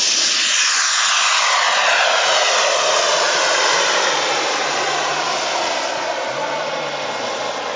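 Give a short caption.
Twin model turbine jet engines of a 1/16-scale Airbus A330-300 RC airliner at takeoff power.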